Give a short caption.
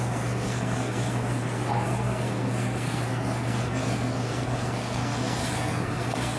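A whiteboard duster rubbing across a whiteboard in repeated strokes as the board is wiped clean, over a steady low hum.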